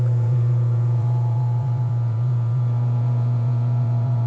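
Miele vacuum sealing drawer's pump running with a steady low hum as it draws the air out of the chamber and bag. A second faint tone joins about three seconds in.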